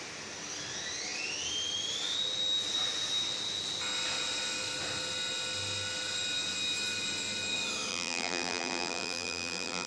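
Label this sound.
CNC milling machine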